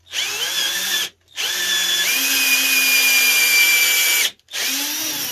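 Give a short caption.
Cordless drill boring into the edge of a wooden guitar body, run in many short trigger bursts whose pitch rises and falls as the motor speeds up and slows.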